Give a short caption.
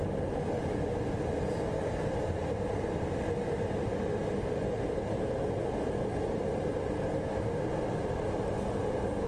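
Freight train of hopper wagons hauled by an electric locomotive rolling past, with a steady rumble of wheels on rail.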